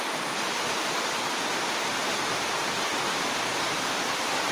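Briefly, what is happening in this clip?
A loud, steady hiss that does not change.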